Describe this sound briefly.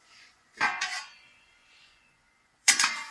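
Stainless-steel cookware clinking and clattering as it is handled.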